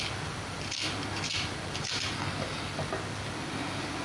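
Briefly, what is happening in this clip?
Knife cutting chunks off a raw zucchini held in the hand.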